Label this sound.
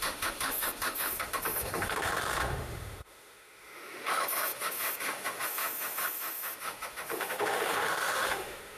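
tractor engine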